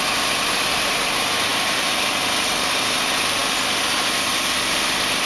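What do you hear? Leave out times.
Heavy-haulage truck's diesel engine running steadily at low revs while it pulls a heavy trailer at walking pace.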